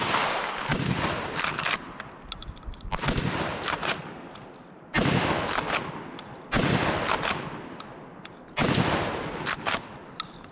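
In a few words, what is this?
shotgun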